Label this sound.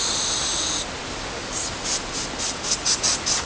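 spray can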